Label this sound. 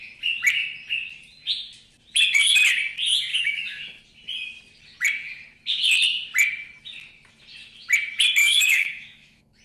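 bulbul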